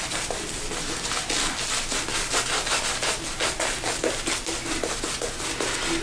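Mulcuto slant safety razor scraping through lathered stubble in a run of short, scratchy strokes.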